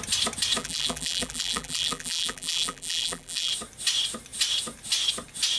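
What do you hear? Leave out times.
Scratch-built oscillating-cylinder engine running on compressed air, giving a sharp puff of exhaust air with each stroke.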